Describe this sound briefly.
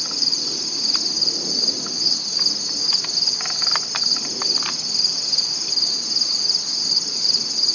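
A chorus of insects trills steadily in high, rapidly pulsing tones.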